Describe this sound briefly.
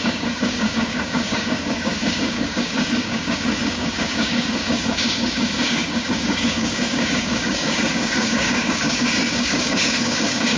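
Steam locomotive working hard at the head of a heavy freight train.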